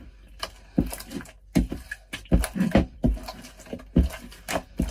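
White glue and borax slime being kneaded and squeezed by hand in a wet glass bowl as it is worked back into activator, giving irregular wet squelches with sharp clicks and pops several times a second.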